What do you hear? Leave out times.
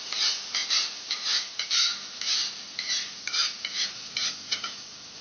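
A spatula scraping and stirring in a frying pan, about a dozen quick strokes in a row over a faint steady hiss. The stirring is of a ground shallot, garlic and chilli paste being sautéed in oil until fragrant.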